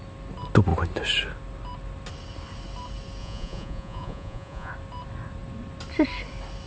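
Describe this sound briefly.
Hospital patient monitor beeping softly at a regular pace over a faint steady hum.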